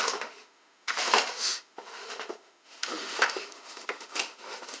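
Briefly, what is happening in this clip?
Close handling noise: irregular clicks, knocks and rustling as small objects are moved about next to the phone's microphone, with a few brief pauses.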